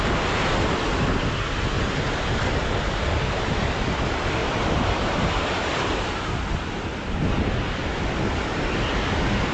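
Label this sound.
ocean waves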